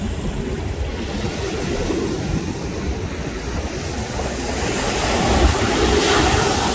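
Small waves breaking and washing up a sandy beach, the surf swelling to its loudest about two thirds of the way through and then easing off, with wind buffeting the microphone underneath.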